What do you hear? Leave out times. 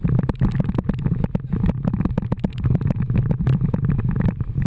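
Wind buffeting the microphone of a tube-mounted camera, with water rushing and slapping beneath an inflatable towed tube skimming over the sea: a loud, deep, unbroken rush that flutters constantly.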